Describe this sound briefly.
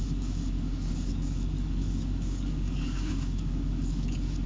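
Steady low hum of a parked car idling, heard from inside the cabin.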